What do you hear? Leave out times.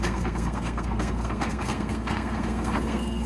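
Komatsu D31PX crawler bulldozer's diesel engine running under load, with steel tracks clanking and broken stone scraping and crunching as the blade pushes into the rubble.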